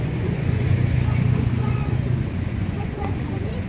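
Road traffic passing close by: a low rumble that swells about half a second in and then eases, with indistinct voices of people nearby.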